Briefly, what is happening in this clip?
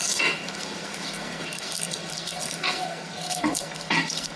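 Kitchen knife tapping and clicking on a wooden cutting board while garlic cloves are peeled and cut.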